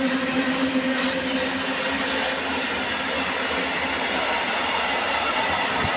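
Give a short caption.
Freight train passing close by, led by two electric locomotives.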